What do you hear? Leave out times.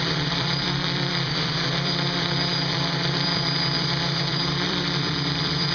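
DJI F450 quadcopter's four electric motors and propellers buzzing steadily in flight, heard close up through the camera mounted on the drone, the pitch drifting slightly up and down as the motor speeds change.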